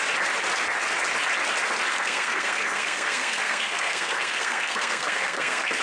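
Audience applauding steadily: many people clapping.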